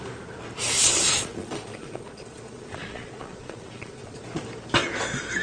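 Noodles slurped up in one short, hissy pull about half a second in, then quiet chewing of a full mouthful of Chapagetti noodles, with breathy sounds near the end.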